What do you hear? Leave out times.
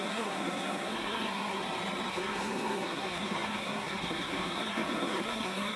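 Steady hiss of a gas torch flame heating a steel bowl of nitric acid, the stage where the remaining mercury is driven off.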